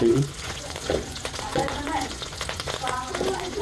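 A red paste frying in oil in a steel wok, sizzling as a metal spatula stirs it, with repeated scraping and clicking of the spatula against the pan.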